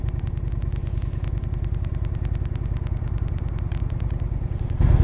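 Honda Shadow 750 Aero's V-twin engine running steadily, getting clearly louder about four and a half seconds in.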